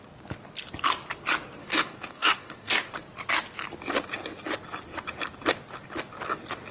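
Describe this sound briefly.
A person chewing and biting food close to the microphone: a steady run of small crunches.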